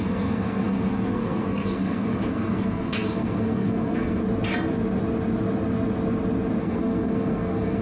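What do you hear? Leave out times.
Steady low drone of cooking equipment with a constant hum, under a pancake frying on a large round griddle, with a few faint clicks.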